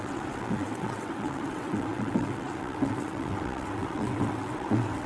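A marker writing on a whiteboard: a run of short, irregular strokes as a word is written out letter by letter.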